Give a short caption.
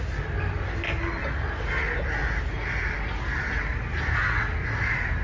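Crows cawing again and again in the background, with three sharp clicks from kitchenware being handled.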